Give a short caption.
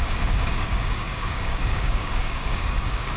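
Steady wind rush buffeting a chest-mounted action camera's microphone at highway speed, over the steady drone of a Kawasaki W800's air-cooled parallel-twin engine.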